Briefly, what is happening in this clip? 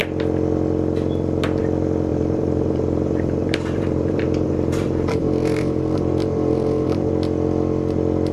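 Steady mechanical hum of laboratory equipment.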